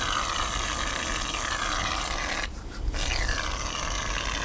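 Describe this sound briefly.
Aerosol can of shaving foam spraying foam into a cement-and-vermiculite mix with a steady hiss.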